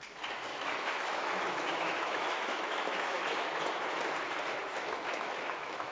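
Audience applauding: a dense, steady clatter of many hands clapping that starts suddenly just after the start.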